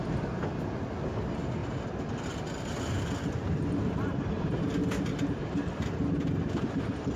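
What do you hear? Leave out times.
Indian express train pulling out of a station, heard from aboard a coach: wheels clicking over rail joints and points with a steady running rumble.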